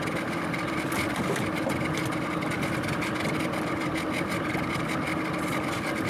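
Small outboard motor idling steadily on a jon boat, with a light knock about two seconds in and a louder clatter starting just at the end.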